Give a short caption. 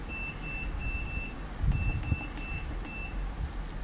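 Short, high key-press beeps from a Smart DPU dairy data processor's keypad, one beep per key, in quick runs of three to eight with pauses between.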